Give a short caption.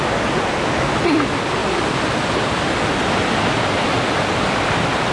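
Steady rush of flowing river water: an even, unbroken noise with no rhythm or pitch.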